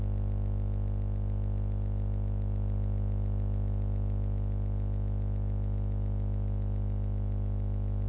ELECBuzz Electric Hum Buzz 50Hz 01 FC HOME C411
Buzz, Hum, Electric, Static